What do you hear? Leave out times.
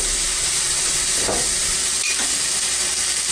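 Chicken thighs and turkey burgers sizzling steadily on the hot grid of an infrared indoor grill. A few short clicks and taps come from metal tongs as onion slices are laid on.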